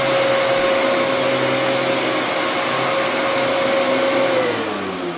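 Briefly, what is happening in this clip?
Dyson upright vacuum cleaner running steadily.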